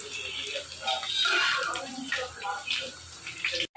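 Thin slices of raw banana deep-frying in hot oil in a wok: a steady sizzle of bubbling oil.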